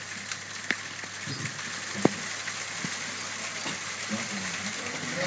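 Café room tone: a steady hiss with a few sharp clicks, the loudest about two seconds in, and faint voices near the end.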